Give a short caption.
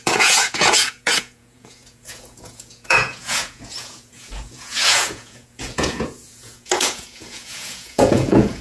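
Diced potatoes, onions and green peppers landing in a hot oiled nonstick skillet and being spread with a spatula.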